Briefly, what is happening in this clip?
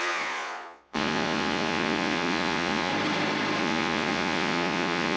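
Stihl battery chainsaw trimming limbs and knots off an eastern red cedar log.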